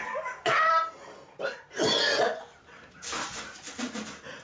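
A man coughing and sputtering in about three fits, a reaction to a mouthful of dry garlic powder.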